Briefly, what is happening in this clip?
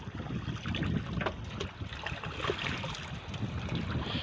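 A fishing net being hauled by hand into a small outrigger canoe: water splashing and lapping at the hull, with scattered knocks and clatters as the net and its weights come over the side. Wind buffets the microphone throughout.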